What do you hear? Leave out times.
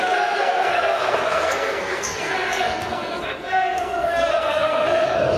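A basketball bouncing on a wooden gym floor, with voices of players and onlookers calling throughout, in a large echoing hall.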